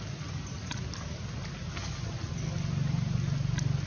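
Rain falling on forest leaves, a steady hiss with scattered sharp drips. Under it runs a steady low hum that grows louder in the second half.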